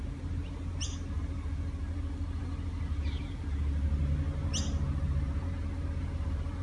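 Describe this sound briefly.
A truck engine idles steadily with a low drone.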